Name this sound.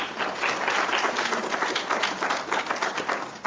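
applause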